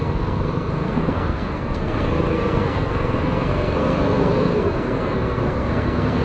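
Motorcycle being ridden through city traffic: steady engine and road noise, with the surrounding traffic around it.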